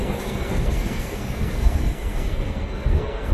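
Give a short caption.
Bernina Express train running slowly through a station on curving track, heard from aboard: a steady rumble of wheels on rail with a thin, high wheel squeal held throughout.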